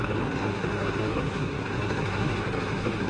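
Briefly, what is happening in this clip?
Komatsu mini excavator's diesel engine running at working revs while it digs and tracks, its pitch and load shifting several times.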